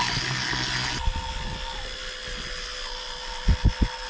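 Electric toothbrush buzzing steadily during tooth brushing, fuller and louder until about a second in, then lighter. Three quick low knocks come close together near the end.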